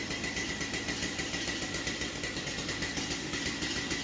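Stihl MS 661 chainsaw's two-stroke engine idling steadily with an even, rapid pulse.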